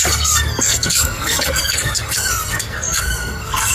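Squeaky rubber chicken toys squeaking as they are stepped on: a quick run of short, high squeaks, coming thick at first and thinning out toward the end.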